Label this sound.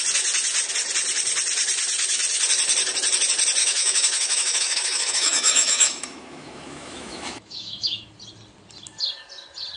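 file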